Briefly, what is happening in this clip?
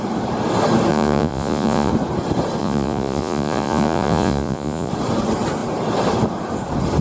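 Container wagons of a freight train rolling past at close range.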